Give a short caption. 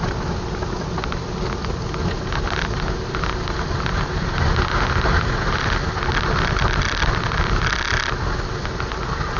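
Car driving slowly along a rough country lane, heard from inside the cabin: steady low engine and tyre rumble.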